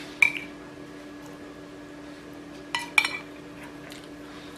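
Metal spoon clinking against a ceramic rice bowl while scooping food: one ringing clink about half a second in, then two more in quick succession around three seconds, over a faint steady hum.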